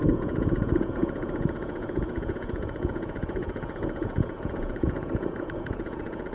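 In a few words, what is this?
river water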